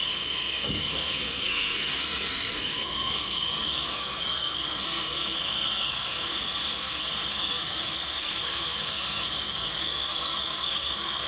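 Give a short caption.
Steady, loud hiss of gas while a copper refrigerant line is brazed onto a thermostatic expansion valve: the brazing torch flame burning, with nitrogen flowing through the pipe as a purge.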